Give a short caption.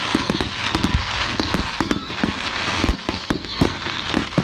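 Fireworks display: aerial shells bursting in quick succession, a dense, continuous run of bangs over crackling.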